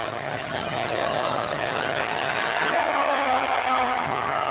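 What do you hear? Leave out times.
Basketball game sound in a large arena: a ball dribbling on the hardwood against crowd noise.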